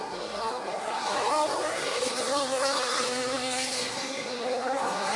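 Formula 1 cars' engines passing on the track, their pitch climbing as they accelerate, with a sudden drop in pitch near the end as a gear is changed.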